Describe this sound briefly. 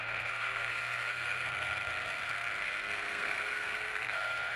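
Track motorcycle's engine running at speed, heard through a camera mounted on the bike. The engine note holds fairly steady, with small shifts in pitch.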